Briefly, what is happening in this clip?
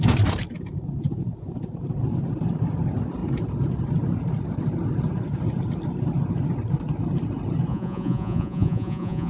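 Steady low rumble of a road vehicle's engine and tyres heard from inside the cab while driving slowly in traffic.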